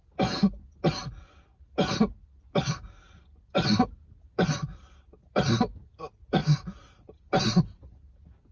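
A man coughing into his fist, about nine coughs roughly one a second, after inhaling from a cannabis vape cartridge.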